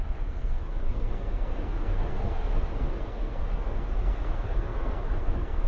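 Ocean surf breaking, heard as a continuous uneven wash of noise, with wind rumbling on the microphone.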